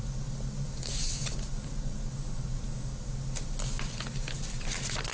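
A picture book being handled and held up: a soft paper rustle about a second in, then a run of short clicks and rustles near the end as the book is moved, over a steady low hum.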